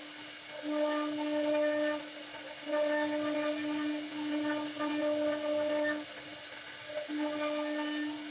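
CNC router spindle whining at a steady high pitch while its cutter carves a profile into a wooden frame rail. The sound swells and eases as the bit cuts, with brief dips and a quieter second about six and a half seconds in.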